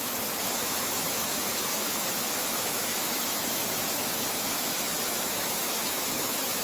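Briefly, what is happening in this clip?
Small waterfall cascading over rocks into a shallow stream: a steady, unbroken rush of falling and running water.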